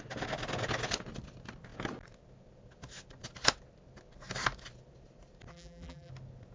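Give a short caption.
Rustling of paper and plastic as album pages and photocards are handled and slid into plastic binder sleeves.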